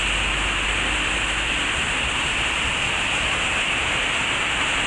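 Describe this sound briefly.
Steady, loud rush of a creek in flood, its churning brown water running high under a road bridge, nearly up to the deck. A low rumble comes and goes underneath.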